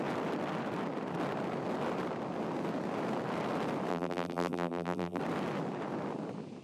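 Wind buffeting the microphone, a loud, steady rushing noise that eases a little about six and a half seconds in.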